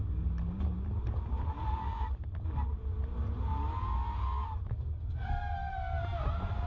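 Audi A4 2.0 4x4 STW race car's four-cylinder engine under hard acceleration, heard from inside the stripped, roll-caged cabin over a heavy rumble. The engine note climbs in pitch and breaks off twice, about two and four and a half seconds in, before picking up again.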